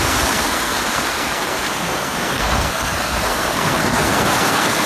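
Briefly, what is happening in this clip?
Small ocean waves breaking and washing in the shallows, the surf swelling and easing, with two quieter lulls. Gusts of wind rumble on the microphone at times.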